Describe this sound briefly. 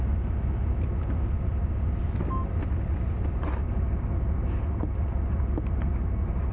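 Steady low rumble of a car engine running as a minivan rolls slowly past at walking pace.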